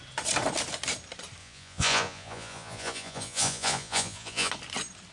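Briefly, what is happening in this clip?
Bamboo being worked by hand: irregular sharp knocks and cracks, some in quick runs, with short pauses between.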